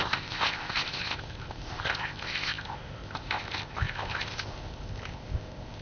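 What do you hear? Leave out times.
Shallow creek water sloshing and splashing around rubber boots as a person wades at the water's edge, with a few soft thuds of boots stepping onto the bank.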